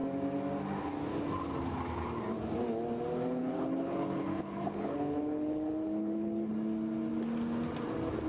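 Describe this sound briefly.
BMW Z3 2.8's straight-six engine heard from inside the cabin, pulling hard through the gears on a racetrack. Its pitch climbs under acceleration and drops back at each gear change, over and over.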